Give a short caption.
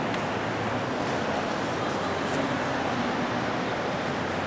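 Steady background hubbub of a busy indoor shopping mall, even and unbroken, with a couple of faint clicks.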